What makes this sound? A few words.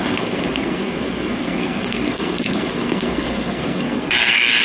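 nail grinder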